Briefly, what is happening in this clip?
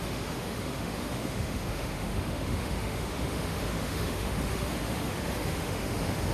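Floodwater of a swollen, muddy river rushing past in a loud, steady, unbroken torrent.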